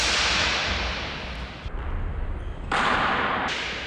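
Two sharp cracks of sparring longswords striking, one right at the start and another about three seconds later. Each dies away in the echo of the hard-walled court.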